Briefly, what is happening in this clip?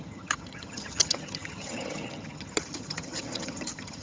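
Goats nibbling usnea lichen from a hand: faint scattered clicks and crunches.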